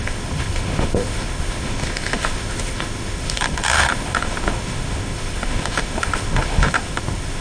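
Siberian husky puppies scuffling and nosing right at the camera: scattered small clicks and taps, with a brief rustle about three and a half seconds in as a puppy's fur presses against the microphone.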